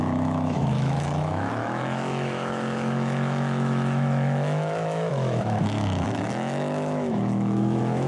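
Mega truck engine at high revs, racing flat out. The revs climb about one and a half seconds in, hold steady, then drop and rise again twice in the second half as the driver lifts off and gets back on the throttle.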